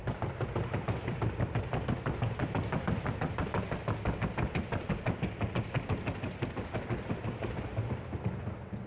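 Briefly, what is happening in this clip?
Hooves of a Colombian Paso mare in the trocha gait striking a wooden sounding board.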